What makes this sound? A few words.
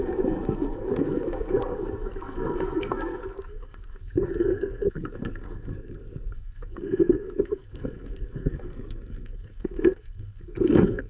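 water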